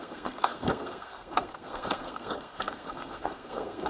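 A person's footsteps crunching over dry grass and loose stones on a slope, irregular steps about every half second to a second with rustling in between.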